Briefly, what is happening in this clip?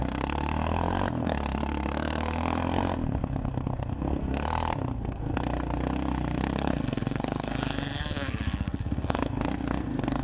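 Sport quad (ATV) engine heard from on board while riding over sand. It runs continuously, rising and falling in pitch several times with the throttle.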